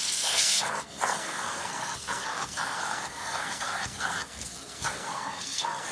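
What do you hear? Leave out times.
Miele Blizzard CX1 bagless canister vacuum cleaner running, its hose and upholstery nozzle sucking along a fabric sofa. The rush of air swells and drops several times as the nozzle is pressed onto and lifted off the upholstery, with short knocks and rubs of the tool on the fabric.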